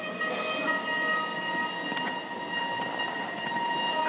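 A drone of several steady held tones over a low murmur of hall noise, in the dark before a concert set begins.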